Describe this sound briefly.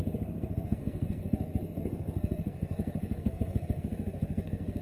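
Dirt bike engine running under way, revving up and down again and again as the throttle is worked.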